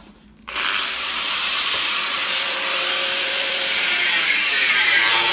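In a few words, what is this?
angle grinder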